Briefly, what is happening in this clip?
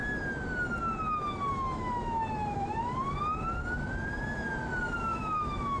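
Police car siren wailing in a slow, even rise-and-fall, about seven cycles, each rising quickly and falling more slowly. Heard from inside a moving car, with steady road and engine noise underneath.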